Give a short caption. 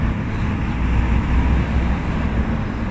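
Steady low vehicle rumble heard from inside a car cabin.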